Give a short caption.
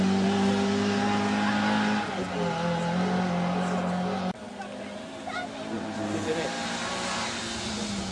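Mk2 Ford Escort rally car's engine running hard on the stage.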